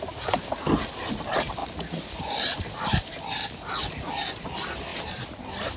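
Chickens clucking softly in short, scattered calls, with rustling and small clicks in straw bedding.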